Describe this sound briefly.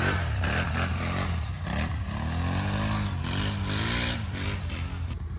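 ATV engine revving hard over and over, its pitch rising and falling in quick swells.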